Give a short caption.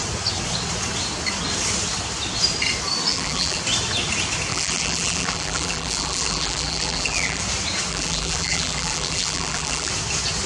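Outdoor ambience: a steady hiss of background noise with scattered short, high chirps throughout and a couple of brief falling calls.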